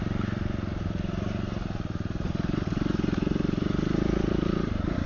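Single-cylinder motorcycle engine running on an off-road ride, its note swelling a little partway through.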